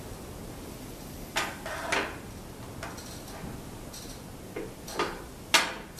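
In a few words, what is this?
tenon jig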